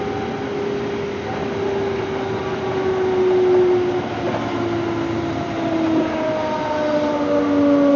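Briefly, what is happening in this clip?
DB class 425 electric multiple unit heard from the driver's cab.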